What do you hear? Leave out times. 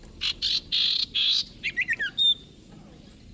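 Caged sirtu songbird calling.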